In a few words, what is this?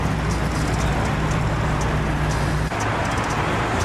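car engine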